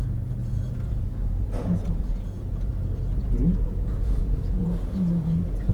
Parc du Chateau, Nice, France - Descending in the lift from the park to the street
The Parc du Chateau is on a hill to the east of Nice's beaches. To get up there you can either trek up the stairs or road, or you can take the lift. This recording was made (with a ZOOM H1) on the lift journey down from the hill top to street level. When you exit the lift you walk down a tiled passage and this was filled with a long queue of people waiting to use the lift.